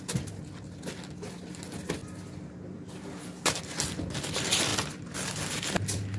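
Mouth sounds of eating French fries: scattered soft clicks and chewing. About three and a half seconds in, a paper food wrapper rustles and crinkles for a second or two.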